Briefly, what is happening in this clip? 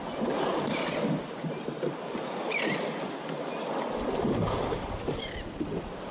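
Small waves lapping and slapping irregularly against a boat's hull, with a few sharper splashes.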